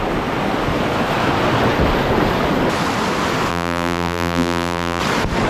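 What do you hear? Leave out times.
Whitewater rapids rushing steadily around a kayak, heard close up from the boat.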